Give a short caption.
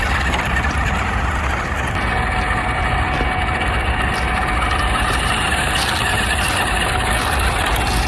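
1/10-scale RC mini pickup truck driving over dirt and dry fallen leaves: the steady whine of its motor and gears over the rustle and crunch of its tyres.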